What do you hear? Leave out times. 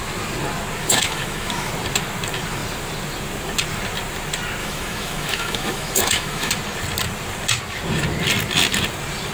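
Hot Wheels Aero Pod die-cast toy car handled and pushed on a tabletop: scattered sharp clicks and taps of the toy and its wheels against the surface.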